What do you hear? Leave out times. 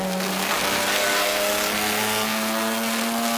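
Race car engine heard from inside its stripped, roll-caged cabin, running hard at high revs under load on track.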